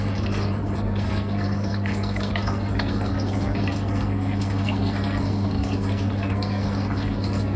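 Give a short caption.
Aquarium water trickling and dripping, with many small ticks, over a steady low hum from the tank's running equipment.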